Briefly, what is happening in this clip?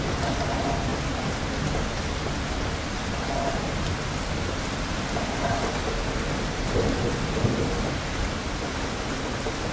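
Steady, dense rain noise.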